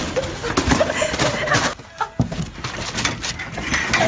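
Phone-recorded voices of people scrambling off the floor, with scattered knocks and thumps as they climb onto store shelves and a railing. The sound breaks off briefly about halfway through.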